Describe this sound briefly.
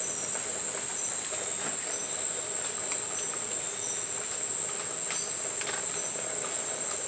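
Steady high-pitched insect chorus, a continuous even buzz from many insects.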